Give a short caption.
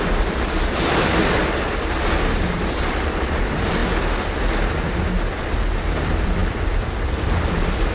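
A car driving in heavy rain: a steady hiss of tyres on a wet road and rain falling.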